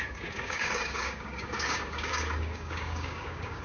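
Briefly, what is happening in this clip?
Mild-steel expandable scissor barricade being pulled open, its steel strips and pivot joints clinking and rattling irregularly as it extends. A steady low rumble runs underneath.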